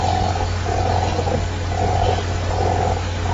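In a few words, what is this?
hum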